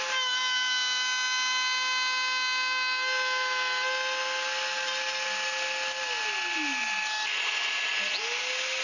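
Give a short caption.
DeWalt plunge router running at full speed, routing a slot in wood along a jig: a steady high motor whine over cutting noise.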